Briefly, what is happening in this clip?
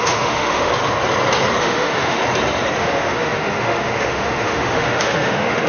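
Standard Gauge tinplate model of a Camelback steam locomotive running on three-rail track: a steady whir of its motor and gearing with the wheels rattling and clicking over the rails.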